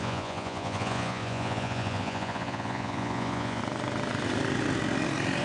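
Enduro motorcycle engine running close by with a fast, even pulse, amid passing street traffic.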